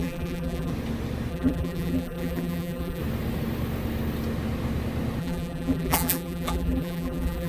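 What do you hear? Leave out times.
Steady low machine hum, like a running fan, with a few light clicks and taps.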